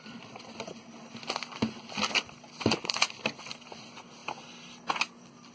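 Paper and cardboard packaging rustling and crinkling as it is handled, with irregular sharp crackles and one louder crackle near the end.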